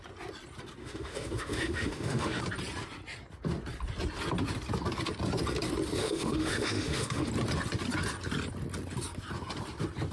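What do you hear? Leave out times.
A rat terrier, a French bulldog and a Mudi play-fighting rough: short growls and panting, with scattered clicks of claws and paws on wooden decking.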